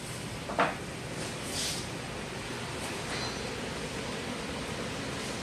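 ECM blower motor in an HVAC air handler running steadily with a whoosh of moving air as it ramps up to first-stage cooling speed. A single short click sounds about half a second in.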